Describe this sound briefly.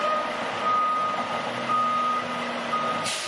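Volvo semi truck reversing.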